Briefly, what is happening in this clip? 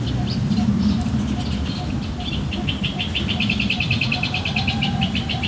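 A bird calling: a few scattered high chirps.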